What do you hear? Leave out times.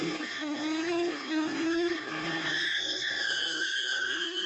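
Ford Mustang doing a burnout: the engine is held at high revs, its pitch bobbing up and down, over the loud hiss of the spinning rear tyres.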